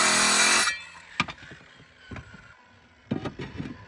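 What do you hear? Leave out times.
Angle grinder cutting a clay roof tile to take a piece off so it fits around the flashing: the grinder cuts, eases off briefly.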